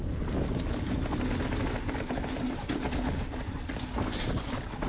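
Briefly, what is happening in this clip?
Mountain bike riding down a rough dirt trail: tyres rolling over dirt and rock, and the bike rattling over the bumps with frequent small knocks.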